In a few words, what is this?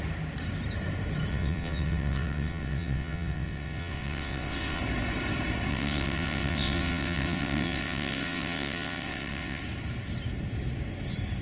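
diesel locomotive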